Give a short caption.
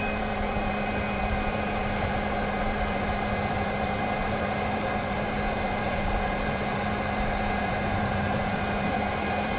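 Electric heat gun running steadily, its fan motor giving a constant hum with a high whine as it blows hot air.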